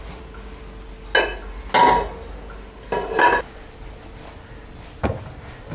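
Metal pressure cooker clanking as it is handled and set on the gas stove: about four knocks with a short metallic ring, the loudest about two seconds in.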